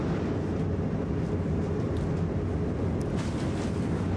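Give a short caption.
Gunfire at an indoor shooting range.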